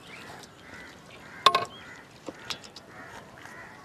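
A metal ladle or spoon clanks sharply against a steel pot once, followed by a couple of lighter clinks, as curry is scooped out. Short bird calls repeat in the background.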